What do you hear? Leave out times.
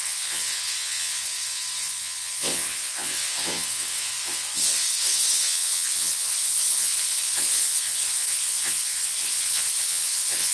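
Pieces of snakehead fish sizzling as they fry in oil in a steel wok, browning, with a few clicks of cooking chopsticks against the pan as the pieces are turned.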